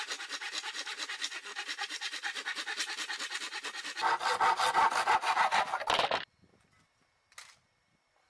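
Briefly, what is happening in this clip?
Hand saw cutting through a wooden plank in quick, even back-and-forth strokes.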